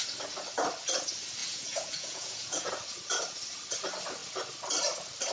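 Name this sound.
frying pan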